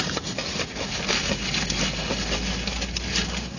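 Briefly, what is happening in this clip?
Chewing and mouth sounds from eating a ham, egg and cheese flatbread sandwich, with the paper sandwich wrapper rustling and crinkling as it is handled.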